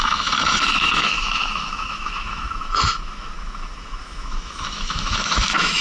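Mountain bike coming down a stony dirt trail and passing close by: tyres crunching and scraping over stones, with a sharp knock about halfway through and a cluster of knocks and rattles as it passes, about five seconds in.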